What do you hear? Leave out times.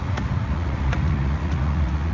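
Steady low rumble of street traffic.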